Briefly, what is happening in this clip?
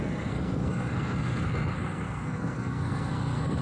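Portable generator running steadily beside a food truck, a constant low engine hum.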